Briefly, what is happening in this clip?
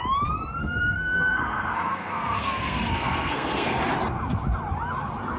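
Police car sirens: a steady tone.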